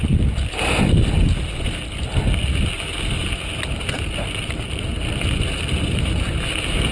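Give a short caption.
2003 Intense Tracer mountain bike rolling along a dirt singletrack, heard from a helmet camera.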